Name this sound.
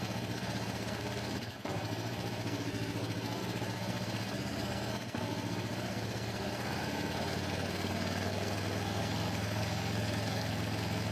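motorcycle engine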